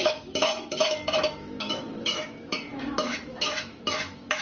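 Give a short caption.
A spoon scraping cooked noodles out of a non-stick frying pan onto a steel plate.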